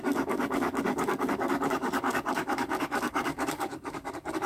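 A pen scribbling back and forth on paper, crossing out a line of a printed chart: quick, even scratching strokes, several a second, with a brief lull near the end.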